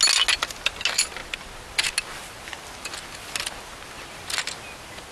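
Metal tube frame of an Ozark Trail backpacking camp chair clicking and clinking as its poles are unfolded and seated into the hubs. A quick cluster of rattling clinks comes in the first half-second, then single sharp clicks about a second apart.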